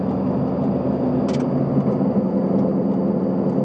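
Goggomobil's air-cooled two-stroke twin-cylinder engine running at a steady speed on the move, over road noise. A short click comes about one and a half seconds in.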